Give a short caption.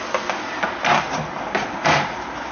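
Plastic trays and lid of a Doramini food dehydrator being stacked and set in place: a series of sharp plastic clacks and knocks.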